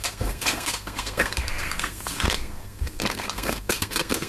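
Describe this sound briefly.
Clear plastic zip bag of plastic pry tools crinkling and rustling as it is handled and opened, with clicks and clatter from the tools inside.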